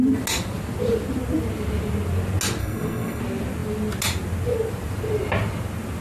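Bonsai scissors snipping thin twigs off a Chinese elm: three sharp snips a second or two apart, then a fainter one near the end.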